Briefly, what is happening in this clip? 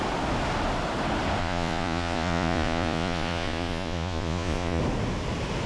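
Small waves breaking and washing up on a sandy beach, a steady surf noise with wind rumbling on the microphone.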